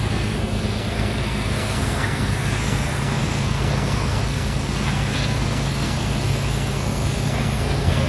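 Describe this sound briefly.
A high-pressure water gun hissing steadily as it sprays down a concrete mixer truck, over a constant low drone of running machinery.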